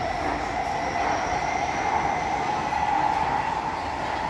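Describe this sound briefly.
Inside the cabin of an SMRT Kawasaki-Sifang C151B metro train under way.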